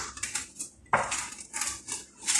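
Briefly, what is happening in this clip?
Plastic cling wrap being pulled off its roll and stretched over a bowl, crinkling in irregular bursts with a few sharp snaps.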